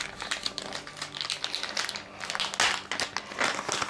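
Irregular crinkling and crackling of something being handled by hand close by, with one louder sharp crackle a little before three seconds in.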